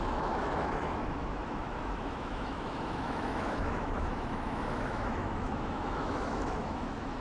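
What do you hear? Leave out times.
Traffic on a busy city street: a steady hum of engines and tyres, swelling several times as vehicles pass.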